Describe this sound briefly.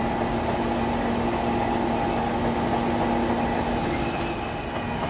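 Electric tool-post grinder mounted on a lathe, its wheel grinding a hydraulic pump part as the part turns in the chuck: a steady motor hum with a few held tones over an even grinding hiss.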